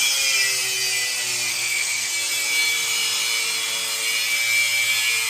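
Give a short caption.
Corded angle grinder grinding metal on a golf cart's front end, a dense hiss with a whine that wavers in pitch as the disc is pressed into the work.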